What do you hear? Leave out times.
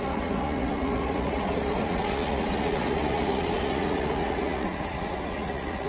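Passenger train coaches running past at speed.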